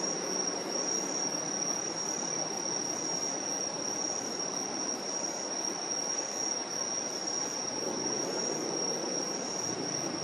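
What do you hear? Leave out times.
Crickets chirring in a steady high-pitched trill.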